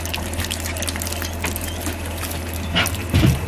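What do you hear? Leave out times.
A litter of puppies lapping and slurping wet mush from a steel feeding saucer: a steady patter of small wet clicks and smacks, with a few louder thumps.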